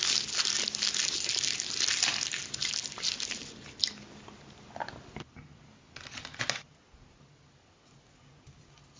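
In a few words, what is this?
crinkly sheet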